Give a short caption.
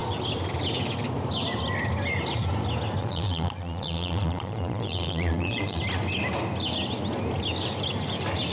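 Many small songbirds chirping and twittering in quick short notes, over a steady low rumble.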